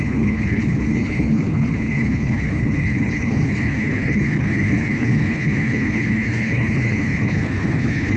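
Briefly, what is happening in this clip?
Cabin noise of a Shinkansen bullet train running at speed.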